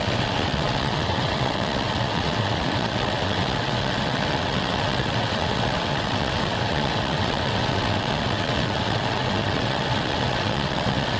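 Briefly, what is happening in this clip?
Helicopter in flight, heard from inside the cabin: the turbine engine and rotor running at a steady, unchanging pitch.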